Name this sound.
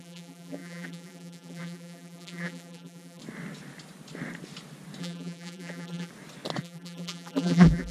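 footsteps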